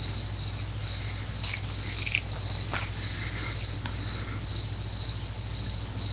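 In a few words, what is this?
cricket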